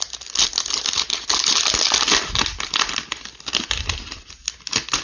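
Foil-lined baseball card pack wrapper being torn open and crinkled by hand. It is dense and crackly for the first few seconds, then thins to scattered crinkles.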